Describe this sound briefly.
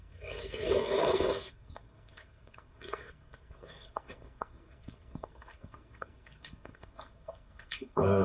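A person eating instant ramyeon.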